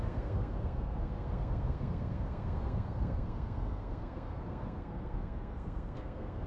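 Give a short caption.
Car driving along a road.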